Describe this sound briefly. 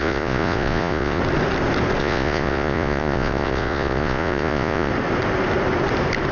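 Steady wind rush on a bicycle-mounted camera's microphone while riding along a paved road, with rolling road noise and a steady low hum underneath.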